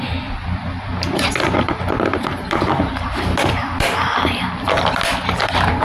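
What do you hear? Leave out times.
Handling noise.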